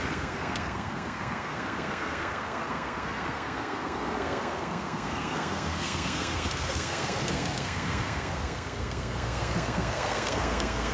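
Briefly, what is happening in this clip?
Road traffic on a busy multi-lane avenue: a steady rush of passing cars and other vehicles.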